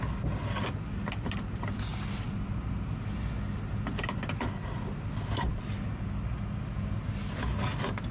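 Cessna 208 Caravan inertial separator T-handle being worked from normal to bypass: a series of clicks and clunks from the handle and its linkage as it is pushed in, turned and pulled out. Under it runs a steady low hum.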